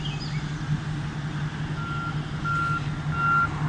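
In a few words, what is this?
backup alarm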